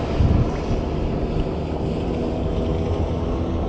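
Wind buffeting the microphone, heaviest in the first second, over a steady low motor drone.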